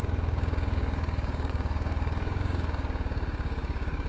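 BMW G310GS's single-cylinder engine running at low revs with an even, rapid pulse, getting slightly quieter near the end.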